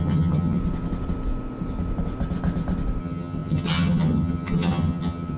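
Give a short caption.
Coloured pencil scribbling on drawing paper in quick back-and-forth shading strokes.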